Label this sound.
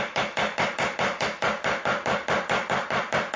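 hammer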